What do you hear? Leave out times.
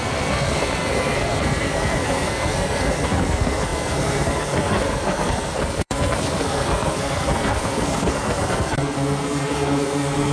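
Jet engine noise of a B-52H bomber and fighter jets passing overhead in formation.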